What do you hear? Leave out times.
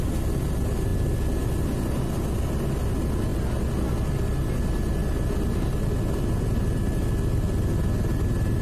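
Helicopter engine and rotor noise heard from inside the passenger cabin in flight: a loud, steady low drone with a thin whine above it.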